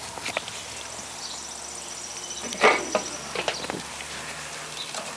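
A loud clatter of metal at a charcoal kettle grill about two and a half seconds in, with a few lighter knocks before and after it. Under this, a faint outdoor background with an insect trilling high and fast through the first half.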